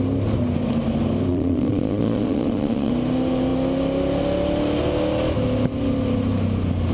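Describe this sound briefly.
Ford V8 speedway saloon car engine at racing speed, heard onboard.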